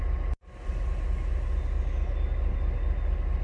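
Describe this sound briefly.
Taiwan Railways R22 diesel-electric locomotive idling steadily while standing, a deep engine rumble with a faint steady whine.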